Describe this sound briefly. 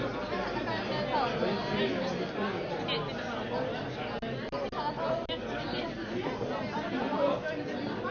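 Crowd chatter in a large hall: many voices talking over one another, with no single speaker standing out.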